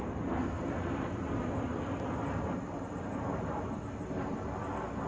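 Steady low rumble of jet airliners on approach to land.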